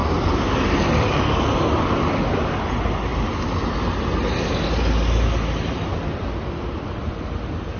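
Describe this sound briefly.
Road traffic going by.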